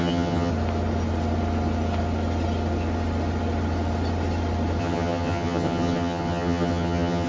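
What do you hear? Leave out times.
Farm tractor's engine running steadily as the tractor drives across the field: a constant, unchanging low drone, heard close up from the hood.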